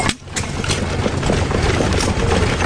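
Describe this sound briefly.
Small antique gas engine running, with a few short drops in the sound at uneven intervals.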